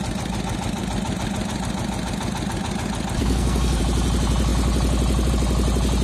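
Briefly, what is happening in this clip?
Dongfeng single-cylinder diesel engine of a homemade circular sawmill running with a fast, even knocking beat, turning the saw blade through its belts.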